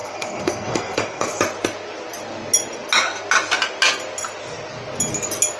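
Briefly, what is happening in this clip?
Spoons and small dishes clinking and tapping as spices are added to chicken being marinated.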